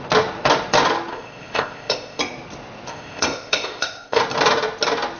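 Metal fork clinking and scraping against a ceramic baking dish while breaking apart chunks of cooked chicken, in quick, irregular taps.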